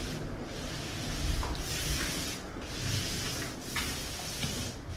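Footsteps scuffing across paper floor protection: a hiss with each step, roughly once a second, with a few light clicks.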